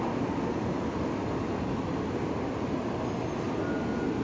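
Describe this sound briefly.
Tokyo Metro Hibiya Line subway car heard from inside while running: a steady rumble of the train on the track.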